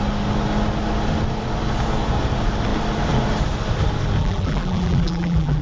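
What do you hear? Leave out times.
Car engine heard from inside the cabin while lapping a race track.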